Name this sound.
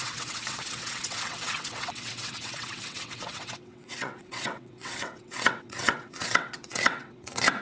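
knife chopping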